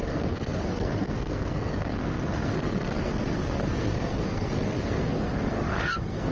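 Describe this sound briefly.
Motorcycle riding fast on the open road.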